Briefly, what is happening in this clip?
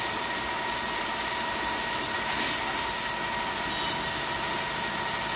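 Car-wash pressure washer's electric pump running steadily: a constant hum with an even high tone over it.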